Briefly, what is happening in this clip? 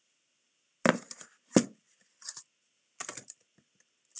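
Acrylic cutting plates, die and paper clicking and rustling as they are handled and cranked through a manual Stampin' Cut & Emboss die-cutting machine.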